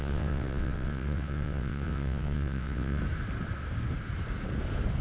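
Wind buffeting the camera's microphone: a loud, uneven low rumble.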